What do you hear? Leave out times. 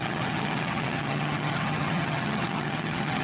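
Al Ghazi 65 HP tractor's diesel engine running steadily under load, driving a rice thresher, whose drum and fan add a dense, steady whir.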